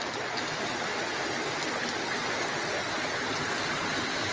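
Heavy rain falling and muddy runoff rushing down a street and spilling over a pavement edge, a steady hiss of water.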